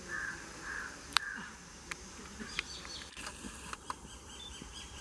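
Birds chirping, with a sharp click about a second in and an insect buzzing steadily from about three and a half seconds in. Beneath them is a low rumble from a pair of distant WDG4 diesel locomotives hauling a freight train up a gradient.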